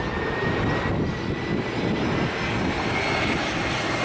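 Jet airliner engines running loud and steady, a dense rushing noise with a high whine that rises slightly in pitch.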